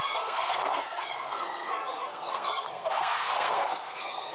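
Many birds calling with short, repeated chirps over water splashing, which surges twice, briefly about half a second in and more strongly around three seconds in.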